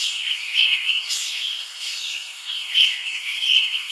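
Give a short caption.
Birds chirping: many short, high chirps in quick, continuous succession.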